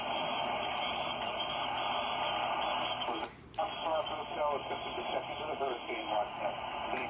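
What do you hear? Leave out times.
Steady hiss of band noise from an HF transceiver's speaker tuned to the 20-metre band.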